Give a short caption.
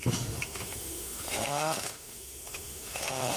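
Pneumatic wrench running in about five short bursts, each a brief whine that bends in pitch, as it drives the bolts fastening a brake rotor to the wheel hub.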